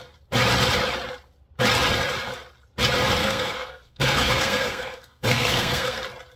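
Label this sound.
food processor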